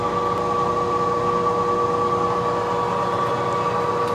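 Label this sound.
milling machine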